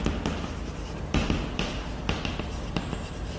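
Chalk writing on a blackboard: a run of sharp taps and short strokes in a few small clusters as characters are written.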